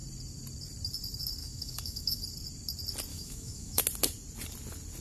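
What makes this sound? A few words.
insects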